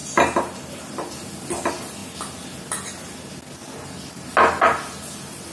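A metal spoon clinking against a ceramic mug and a small glass bowl as cocoa powder is spooned and tapped into the mug: a string of light taps, then two louder clinks in quick succession near the end.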